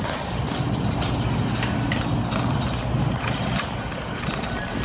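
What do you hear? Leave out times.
Shopping cart rolling across a store floor, a steady rumble with frequent small rattles and clicks, over a steady low hum.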